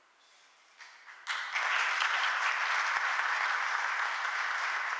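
A roomful of people applauding: the clapping breaks out about one and a half seconds in after a quiet moment and carries on steadily.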